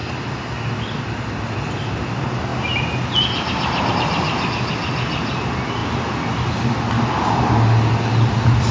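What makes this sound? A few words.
car engine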